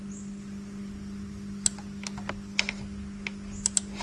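Light, irregular clicks of a hand handling and flicking the edge of a lined paper pad, a run of about nine in the second half, over a steady low hum.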